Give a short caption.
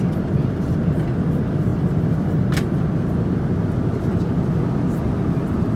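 Steady low roar of a jet airliner's cabin in flight, with a few faint clicks and taps on top.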